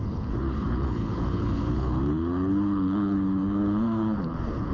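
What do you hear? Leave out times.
Motocross bike engine under race throttle, its revs repeatedly climbing and falling as the rider accelerates, shifts and backs off.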